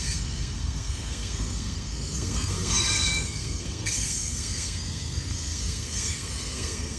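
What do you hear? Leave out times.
Double-stack container well cars of a Canadian National freight train rolling past: a steady, loud low rumble of steel wheels on rail.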